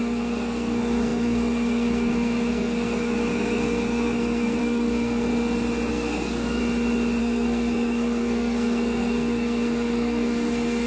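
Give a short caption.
Multicam 3000 Series CNC router running, its 10 HP spindle giving a loud, steady tone as it routes sheet panels, over a steady low rushing noise.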